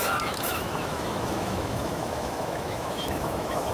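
Steady wash of the sea breaking over shoreline rocks, with faint distant voices in the first second.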